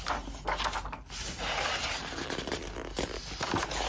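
Paper pages of a softcover book rustling as they are flipped through by hand, with a sharper page flap near the end.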